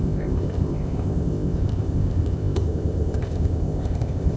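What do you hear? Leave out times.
Scattered light clicks and taps of white metal frame tubes and their fittings being handled and pushed together, over a steady low hum.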